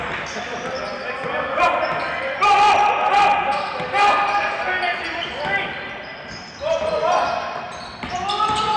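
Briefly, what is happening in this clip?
Live basketball game sound in an echoing gym: a ball bouncing on the court, with scattered sharp strikes. Calls and shouts from players and crowd come and go in waves.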